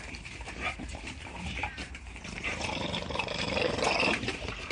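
American Bully dogs growling during rough play, getting louder a few seconds in.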